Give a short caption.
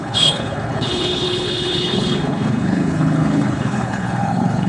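Town street ambience.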